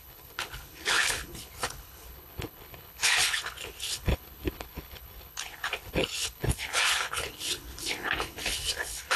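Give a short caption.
Paper pages of a sticker book being flipped and handled, giving short, irregular rustles and flicks.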